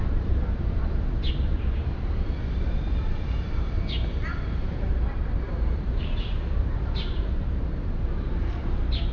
大庄國小, Xiangshan Dist., Hsinchu City - Next to the Primary School
Next to Primary School, The sound of birds, Binaural recordings, Sony PCM D100+ Soundman OKM II